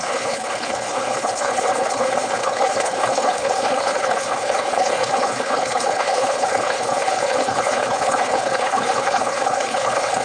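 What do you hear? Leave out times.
Aquarium pump running: a steady mechanical whir with water noise, unchanging throughout.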